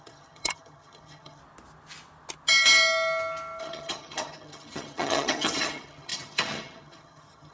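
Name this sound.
metal ding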